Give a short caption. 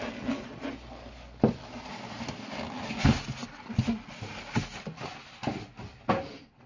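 Cardboard box and plastic wrapping being handled as a boxed waffle maker is unpacked: irregular rustling and scraping with a few sharper knocks.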